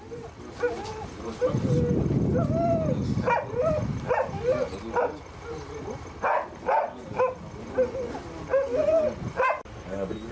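A spitz-type dog yelping and whining, with about nine short sharp yelps among rising-and-falling whines. A low rough noise comes about one and a half seconds in.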